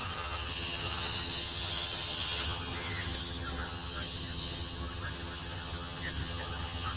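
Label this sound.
quadcopter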